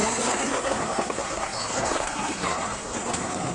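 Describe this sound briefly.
Water trickling and splashing around a seine net as it is hauled in by hand through shallow pond water, with many small scattered splashes, some from fish at the surface.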